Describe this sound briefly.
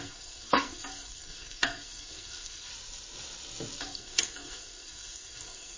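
Sliced onions and green chillies sizzling in oil and ghee in a clay pot, stirred with a perforated steel spoon that clinks and scrapes against the pot's clay sides at irregular moments. The onions are being fried towards reddish-brown.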